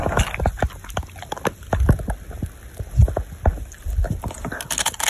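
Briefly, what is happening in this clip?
Dog gnawing on a frozen chunk, with irregular sharp crunches and clicks of its teeth on the ice.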